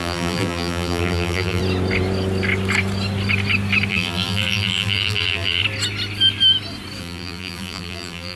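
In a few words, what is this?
frog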